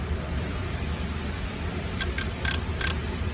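Steady low background hum with a quick run of four light clicks a little past the middle, from a fingertip working a handheld scan tool's touchscreen.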